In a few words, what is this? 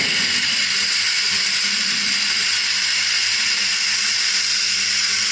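laser welder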